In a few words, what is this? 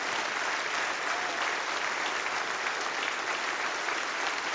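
audience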